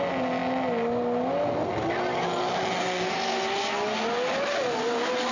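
Two pro mod drag cars, one a Nissan GT-R with a twin-turbo VR38 V6, running at high revs at the start line and then launching hard down the drag strip. The engine pitch holds, dips and climbs as they pull away.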